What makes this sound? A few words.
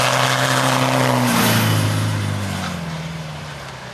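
car engine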